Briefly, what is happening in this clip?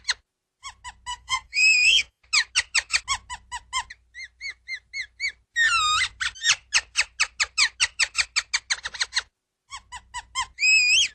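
Ground squirrel calling.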